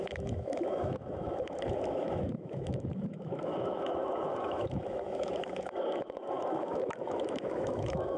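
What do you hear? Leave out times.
Muffled gurgling and sloshing of shallow sea water around a camera held just under the surface, a steady dull underwater rush.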